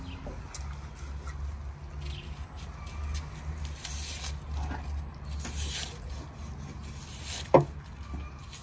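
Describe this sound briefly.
Kitchen knife slicing raw beef heart on a wooden cutting board: repeated rasping strokes of the blade through the meat, with three sharp knocks as the blade strikes the board.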